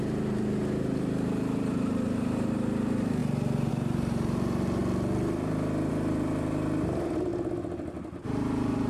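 Small engine of a miniature diesel-style ride-on locomotive running as it passes close by, its note changing pitch a couple of times, with a brief dip about seven and a half seconds in.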